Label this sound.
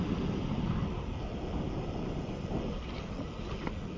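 wind noise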